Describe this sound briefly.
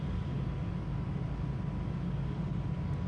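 Steady low mechanical droning hum with a faint high steady tone.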